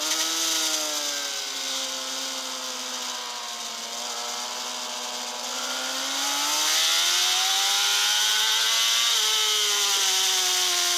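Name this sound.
motorcycle engine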